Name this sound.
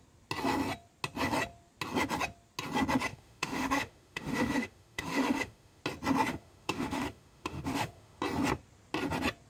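file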